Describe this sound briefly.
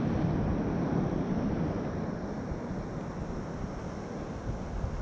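Sea water sloshing and lapping against a kayak's hull.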